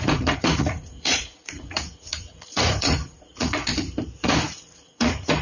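Spatula knocking and scraping against the inside of an aluminium pressure cooker as cooked tapioca and sardines are mashed. The knocks come irregularly, the sharpest one just under one and a half seconds in.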